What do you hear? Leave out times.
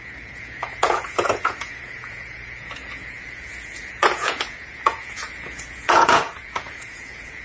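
Irregular clicks and knocks of hard plastic parts and a screwdriver as a Black & Decker Pivot handheld vacuum's plastic housing is unscrewed and taken apart.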